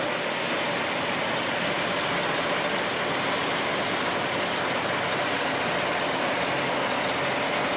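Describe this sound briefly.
Case IH Steiger four-wheel-drive tractor's diesel engine running steadily.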